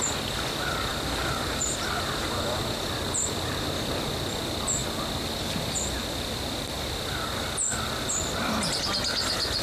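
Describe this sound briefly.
Open-field ambience of insects.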